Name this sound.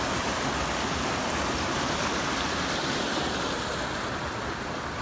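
stream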